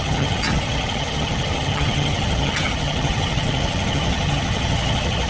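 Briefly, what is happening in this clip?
John Deere compact tractor's diesel engine running steadily.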